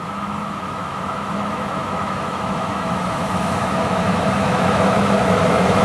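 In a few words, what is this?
train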